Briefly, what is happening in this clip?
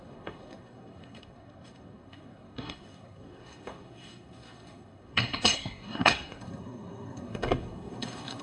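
Kitchen knife chopping on a wooden cutting board. A slower run of strokes comes first.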